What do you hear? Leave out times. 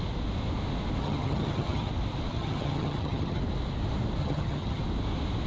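Car driving along a road.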